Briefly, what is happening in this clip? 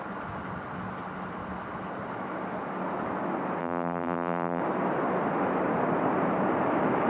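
Jet engines of Air Force One, a Boeing 747 (VC-25A) with four turbofans, as it rolls out on the runway after landing.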